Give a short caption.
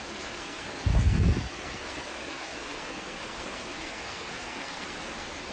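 Rainforest stream running over rocks: a steady, even rush of water.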